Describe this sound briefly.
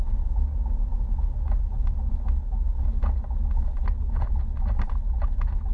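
Car driving at road speed, heard from inside the cabin: a steady low rumble of road and engine noise, with scattered light ticks.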